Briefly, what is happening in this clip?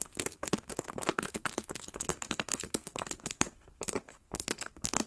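Long acrylic nails tapping and scratching on a jewelled, gold-trimmed fabric boot: a quick, irregular patter of sharp clicks.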